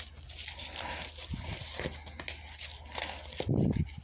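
Tarot cards handled on a satin cloth: papery rustling and sliding from the deck and the laid-out cards, with a few soft clicks as cards tap down. A short, low thump about four seconds in is the loudest sound.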